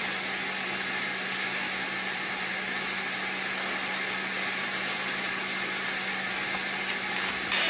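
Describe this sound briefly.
Fresh-air respirator blower running steadily, pushing air down its hose.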